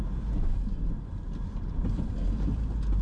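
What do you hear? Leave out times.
Low rumble of a 2019 Honda Passport crawling over a rocky dirt trail, with scattered knocks and rattles from the rough ground.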